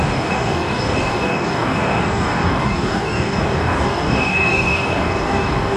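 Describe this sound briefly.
Airliner jet engines running steadily.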